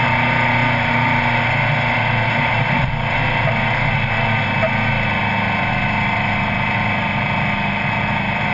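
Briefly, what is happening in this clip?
Four-wheel-drive's engine under load driving along a soft sand track.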